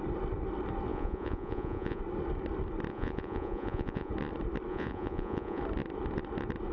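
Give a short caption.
Steady wind and road noise picked up by a camera mounted on a road bicycle rolling along asphalt, with many small rattling clicks from road vibration.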